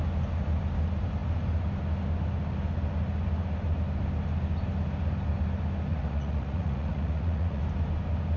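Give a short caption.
Wright Scania Solar single-deck bus driving along at a steady speed, heard from inside the passenger saloon: a steady low engine drone with road noise, and a few faint clicks.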